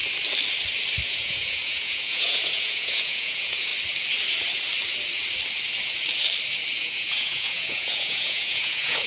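Steady high-pitched chirring of an insect chorus, unbroken throughout.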